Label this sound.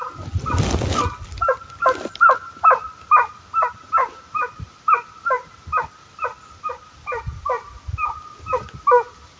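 dog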